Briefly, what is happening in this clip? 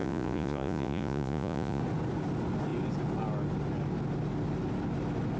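Ski tow boat's engine running at a steady towing speed, with the rush of water from the wake and spray behind the boat.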